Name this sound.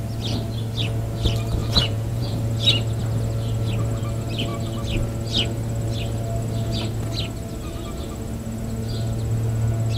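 songbird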